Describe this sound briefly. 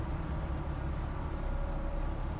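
Universal 650 tractor's four-cylinder diesel engine running steadily under load while pulling a row-crop cultivator, heard from inside the cab.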